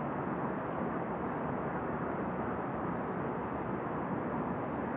Shuishang Ln., Puli Township - early morning
early morning
Zoom H2n MS+XY
Puli Township, 水上巷, 19 April